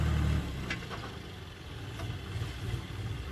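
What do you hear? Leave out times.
John Deere 5310 tractor's three-cylinder diesel engine running while working a front loader, held at steady raised revs for long stretches and dropping back several times in between.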